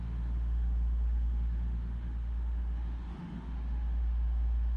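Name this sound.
diesel train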